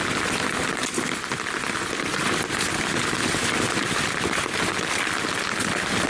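Steady rain falling, an even hiss with many sharp drop ticks close by.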